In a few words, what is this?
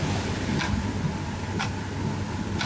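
clock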